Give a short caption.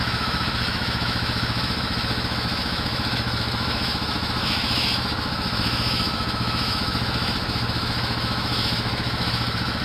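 Gas-engine pressure washer running steadily, with the hiss of its spray.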